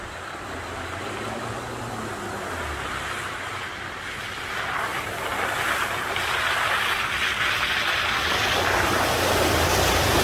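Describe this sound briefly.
Nissan truck driving through a mud puddle.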